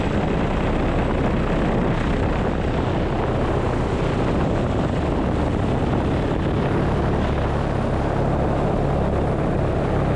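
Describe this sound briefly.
Paramotor engine and propeller running at a steady throttle in flight, a constant drone with no change in pitch.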